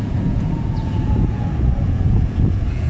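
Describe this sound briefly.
A Sakura Tram (Toden Arakawa Line) streetcar running on its rails.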